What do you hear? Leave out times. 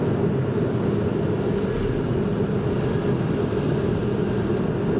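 Steady low rumble of a car driving on city streets: engine and tyre road noise heard from inside the cabin by an in-car camera.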